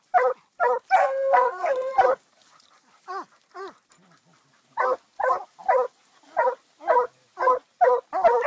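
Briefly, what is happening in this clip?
Dog barking treed: a rapid run of short chop barks mixed with longer drawn-out bawls, the treeing bark of a hunting dog holding game up a tree.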